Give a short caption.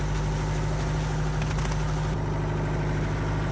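Fishing boat's engine running loud and steady.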